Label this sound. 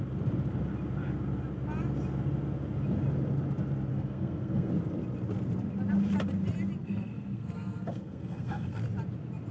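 car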